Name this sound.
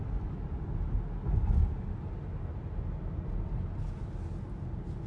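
car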